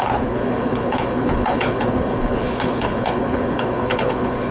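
Small screwdriver and screws clicking and tapping against the plastic underside of a Lenovo ThinkPad T430: a short scratchy sound at the start, then a handful of scattered sharp clicks.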